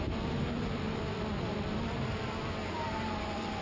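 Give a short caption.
Steady surf and wind noise.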